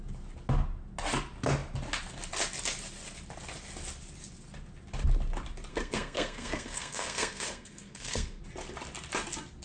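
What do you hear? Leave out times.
Foil trading-card packs from a Panini Prizm box being handled and torn open by hand: irregular crinkling and tearing of the wrappers throughout.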